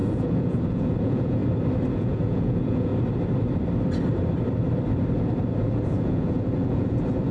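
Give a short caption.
Steady cabin noise inside an Airbus A320neo: the running CFM LEAP-1A engines and the airflow make a loud, even noise with a constant hum, and a few faint rattles are heard over it.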